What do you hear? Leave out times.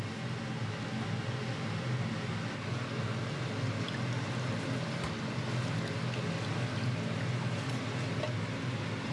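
Restaurant kitchen noise: the steady roar of a gas wok burner and extractor hood, with scattered clinks of metal utensils and dishes.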